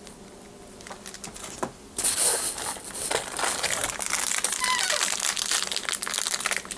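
Clear plastic packaging crinkling as items are handled and unwrapped, starting about two seconds in as a dense run of quick crackles that goes on until near the end.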